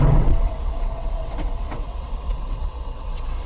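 A loud, noisy stretch that cuts off abruptly about half a second in, then the steady low rumble of a car driving, heard from inside the cabin through a dashcam.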